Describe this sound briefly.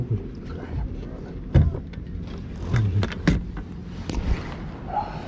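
Irregular knocks, bumps and clicks from gear being moved about inside a plastic fishing kayak, with a few short low grunts or breaths among them.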